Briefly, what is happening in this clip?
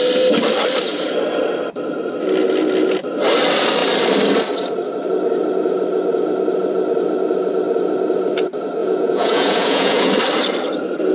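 Radio-controlled M41 Walker Bulldog model tank running on grass: a steady mechanical hum with whirring from its electric drive motors and gearboxes, rising in about six louder bursts as it drives and turns.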